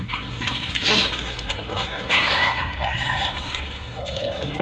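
Water poured from a plastic dipper splashing over a pufferfish being rinsed by hand, with a rooster crowing in the background about halfway through. A sharp knock near the end.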